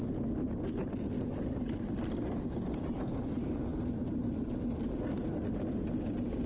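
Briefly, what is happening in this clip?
Luge cart rolling fast down a concrete track: a steady rumble of the wheels on the concrete, mixed with wind buffeting the microphone, with a few short clicks from bumps in the track.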